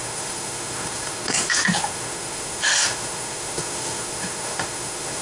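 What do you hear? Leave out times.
Plastic Lego bricks being handled and snapped together: scattered sharp clicks.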